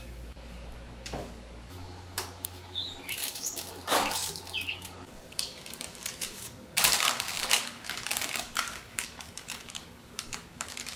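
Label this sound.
paper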